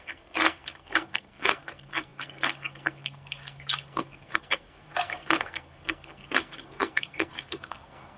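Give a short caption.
A person eating close to the microphone.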